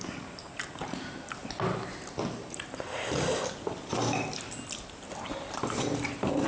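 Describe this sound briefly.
Chewing of rice and dal eaten by hand, with sharp crunches of crisp papad being bitten and broken.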